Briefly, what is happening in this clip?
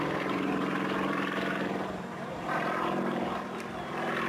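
Aerobatic propeller plane's engine running at high power through aerobatic manoeuvres.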